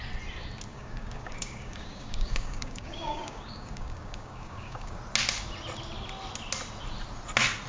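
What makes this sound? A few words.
pouring water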